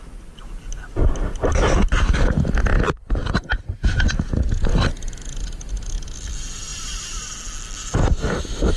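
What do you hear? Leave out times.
A hand rubbing and bumping against the action camera's housing right by its microphone, in three loud rustling bursts.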